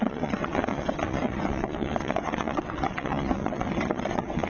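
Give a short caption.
Industrial twin-shaft shredder tearing up a steel bicycle: dense, continuous crunching and cracking of metal.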